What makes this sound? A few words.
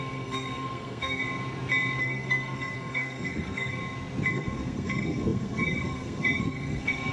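locomotive bell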